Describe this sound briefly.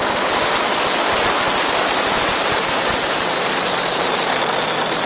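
Vehicle on the move at road speed: a steady engine note under loud wind and road rush.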